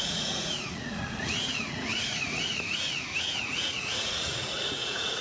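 Electric ducted-fan motor of a homemade RC jet boat running at speed: a high whine that rises, dips, wavers up and down in pitch about five times around the middle, then holds steady, over a rushing hiss of air and spray.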